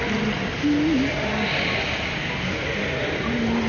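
Indoor swimming pool ambience: a steady, echoing wash of water from a swimmer splashing through freestyle strokes, with faint distant voices.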